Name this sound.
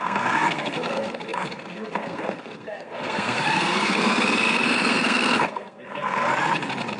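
RC car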